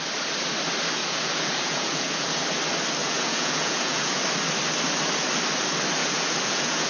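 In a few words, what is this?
waterfall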